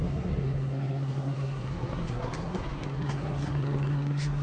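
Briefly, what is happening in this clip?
Scania CN270UB city bus heard from inside the passenger cabin while driving.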